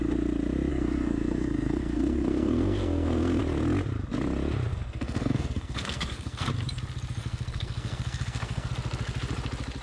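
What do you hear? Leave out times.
KTM 450 XC four-stroke single-cylinder dirt bike engine revving hard under load while climbing a rocky gully.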